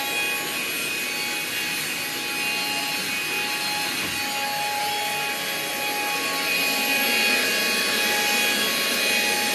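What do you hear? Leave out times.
Black & Decker handheld vacuum running steadily while sucking up fake snow from a doormat, with a whining motor tone.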